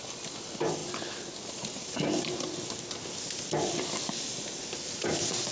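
Marinated chicken pieces sizzling on a hot charcoal grill grate, seared directly over lump charcoal. The sizzle flares up sharply four times, about every second and a half, as pieces are laid down.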